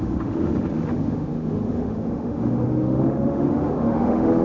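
Audi A5's engine running under load during hard track driving, heard from inside the cabin, rising in pitch in the second half as the car accelerates.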